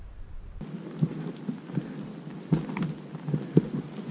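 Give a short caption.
Footsteps on a trail.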